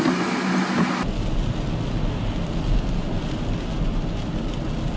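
Steady road and engine noise inside a moving minibus cabin at about 60 km/h, an even hiss over a low rumble, picked up by the dashcam's microphone. The low rumble comes in about a second in.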